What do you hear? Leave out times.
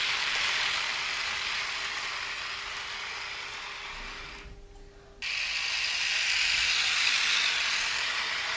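H0-scale model train with a V100 diesel locomotive running on sectional track: a steady whirring, rattling rush of motor and wheels.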